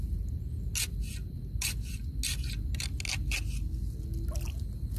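Quick, sharp splashes and clicks in shallow water, about six of them irregularly spaced with three close together near the middle, over a steady low rumble.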